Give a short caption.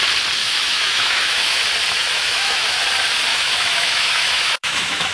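Scattered sharp knife taps on a wooden chopping board as tomatoes are sliced.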